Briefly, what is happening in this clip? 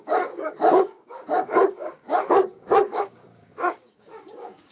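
Dogs barking over and over.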